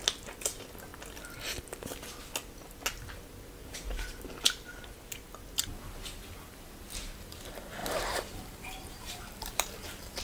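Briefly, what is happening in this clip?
Close-up mouth sounds of someone eating spiced chicken and mutton curry by hand: chewing, biting and wet lip smacks, with many sharp clicks.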